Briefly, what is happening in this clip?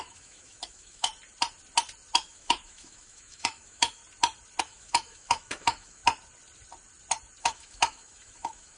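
A tool striking repeatedly: a few scattered sharp knocks.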